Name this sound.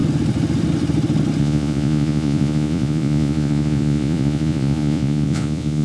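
ATV engine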